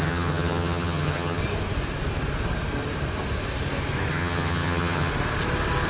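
Steady street traffic noise with a heavy low rumble, heard from among busy town traffic.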